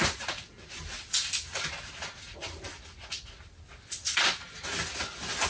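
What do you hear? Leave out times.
Scattered handling noises: light clicks and knocks with stretches of rustling.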